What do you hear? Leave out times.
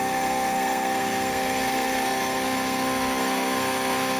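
Home-built iron-core axial flux pulse motor running steadily, a constant hum with several held tones.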